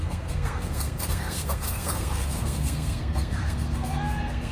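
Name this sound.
birds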